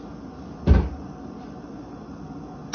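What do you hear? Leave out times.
Lower kitchen cabinet door knocked open and shut.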